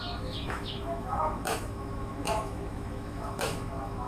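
Three sharp clicks at uneven gaps of about a second, after a quick run of faint high squeaky chirps that ends about a second in.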